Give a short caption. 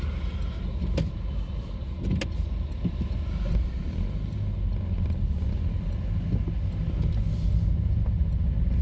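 Car interior road noise: a steady low rumble of tyres and engine while driving over cobbled paving.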